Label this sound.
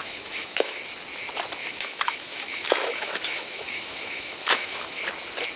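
twig snapping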